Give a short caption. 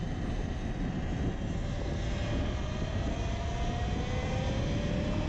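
Talaria Sting R electric dirt bike being ridden: the electric motor's whine over a heavy rush of wind noise.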